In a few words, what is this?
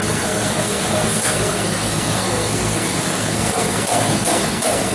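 knocking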